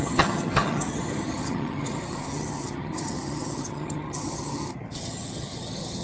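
Aerosol spray paint can hissing as paint is sprayed onto a wall, in about five short bursts with brief pauses between them. Two sharp clicks about half a second in.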